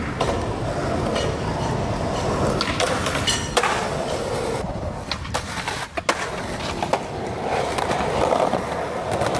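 Skateboard wheels rolling on concrete, with a run of sharp clacks midway as the board pops up, slides down a painted concrete hubba ledge and lands, then rolling again.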